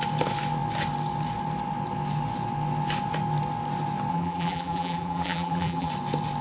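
A steady machine hum with a constant whining tone runs throughout. Over it come soft, irregular patting and squishing noises as a plastic-gloved hand tosses fried chicken pieces in seasoning in a plastic bowl and drops them into a cardboard box.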